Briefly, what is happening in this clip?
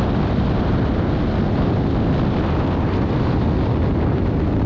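Heavy, steady wind rush over an action camera's microphone on a motorcycle at about 200 km/h, with motorcycle engine and road noise underneath.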